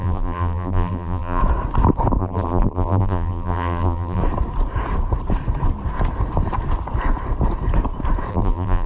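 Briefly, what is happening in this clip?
Running footsteps thudding on a dirt trail in a steady, even rhythm, with the runner's heavy breathing over them.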